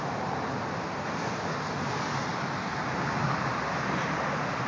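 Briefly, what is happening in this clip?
Steady traffic noise from cars crossing a suspension bridge, mixed with wind buffeting the microphone.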